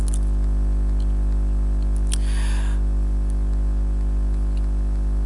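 Steady low electrical mains hum with its stack of overtones on the recording, with a brief soft hiss about two and a half seconds in and a few faint clicks.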